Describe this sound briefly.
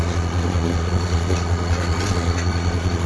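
Freight train rolling slowly past, slowing toward a stop: steady rumble of steel wheels and cars.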